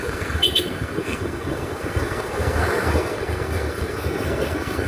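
Motorcycle on the move: a steady, noisy ride sound with an irregular low rumble throughout, and one brief sharp sound under a second in.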